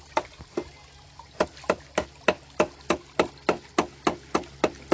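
Regular sharp knocks, about three a second, pausing briefly about half a second in, over a steady low hum.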